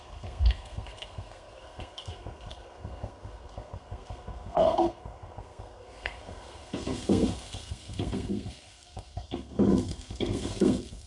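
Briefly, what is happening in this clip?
Silicone spatula stirring coconut milk into a thin curry in a non-stick wok.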